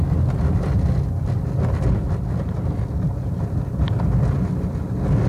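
Car driving on an unpaved dirt road: a steady low rumble of engine and tyres, with wind on the microphone and a single thump a little over one and a half seconds in.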